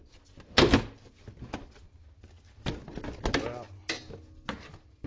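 Front inner fender liner being pried out of a car's wheel well: a loud thunk about a second in, then lighter knocks and scraping as the liner is worked loose.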